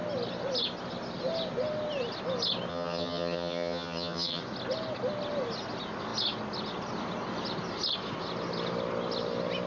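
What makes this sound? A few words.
birds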